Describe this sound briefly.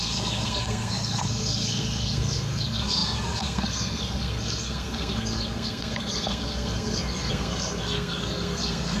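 Many songbirds chirping, with short high calls overlapping densely throughout, over a steady low hum. A few sharp clicks stand out.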